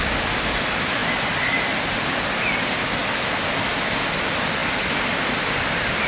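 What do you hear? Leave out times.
Steady rushing outdoor ambience like running water, with a few faint short bird chirps now and then.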